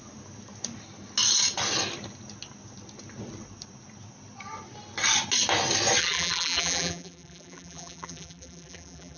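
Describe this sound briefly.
Metal ladle stirring and scraping against a steel pot of milk vermicelli, in three spells.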